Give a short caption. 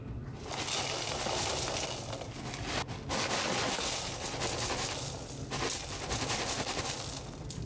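Coarse dishwasher salt granules poured from a plastic bottle into a glass bowl, a rattling hiss that comes in several spurts with short pauses between. A few light clicks come just before the first pour.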